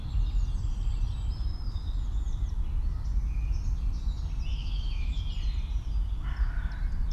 08:59 Berlin, Königsheide, Teich - pond ambience
Deutschland, 1 May, ~09:00